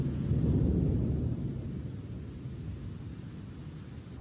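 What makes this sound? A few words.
thunderstorm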